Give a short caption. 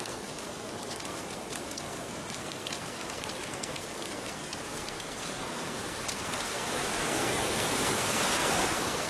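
Sea waves washing onto a pebble beach.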